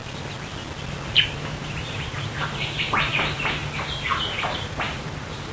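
Birds chirping: a scattering of short, falling chirps that begins about a second in and thickens in the middle, over a faint steady low hum.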